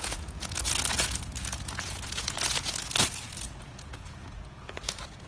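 A foil-and-plastic pouch crinkling as hands open it and pull at the packaging, with a sharp click about three seconds in. The crinkling grows quieter near the end.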